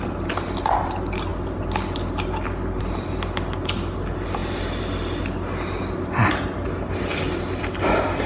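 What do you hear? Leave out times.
Two people eating spicy instant cup noodles at close range: chewing and biting noises, with short louder mouth sounds now and then over a low steady hum.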